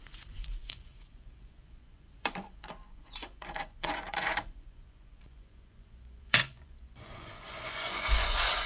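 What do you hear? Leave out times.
A thin-metal toy bus being taken apart by hand: irregular clicks, taps and clinks of sheet metal and small parts.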